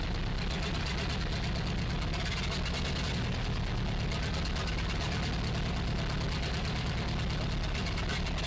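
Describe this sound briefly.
The Hesselman-licence engine of a 1935 Allis-Chalmers KO crawler tractor running steadily and loudly. It is on its first run after more than 50 years unused.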